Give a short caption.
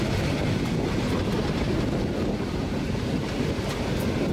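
Electric rack-railway (cogwheel) train on the Rigi running along the track, with steady rumbling running noise.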